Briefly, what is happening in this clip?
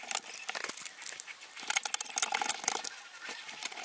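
Light clicks, taps and rustles of plastic laptop parts being handled and fitted together by gloved hands as the laptop is reassembled.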